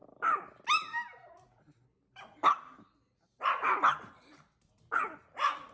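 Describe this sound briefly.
Chihuahua alarm barking at something outside the window: sharp barks in quick runs of two to four.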